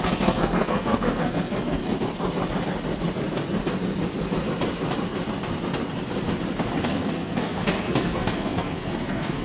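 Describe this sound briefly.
Santa Cruz Portland Cement #2, a small 0-4-0 tank steam locomotive, running past at close range with its cars clattering over the rails.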